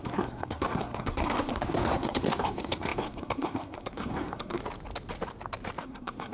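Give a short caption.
Hoofbeats of a herd of horses, a dense run of irregular thuds.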